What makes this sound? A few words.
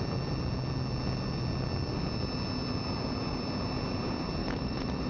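model airplane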